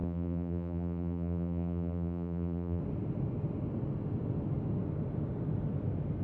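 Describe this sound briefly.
Steady cabin roar of a Boeing 757-200 on approach, engine and airflow noise heard from a seat over the wing.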